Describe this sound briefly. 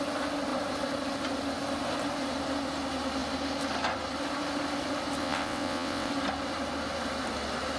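Diesel engine of a JCB tracked hydraulic excavator running steadily under working load as it digs and swings.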